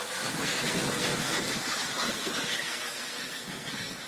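Airbus EC135 trauma helicopter's rotor and turbine noise passing overhead, a loud rushing beat with a faint steady whine, fading as it flies away.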